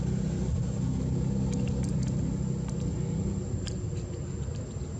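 A motor vehicle's engine running with a steady low hum that slowly fades away, with a few faint clicks over it.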